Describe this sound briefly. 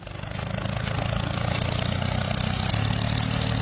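A tractor-style engine sound running steadily with a low drone under a dense hiss.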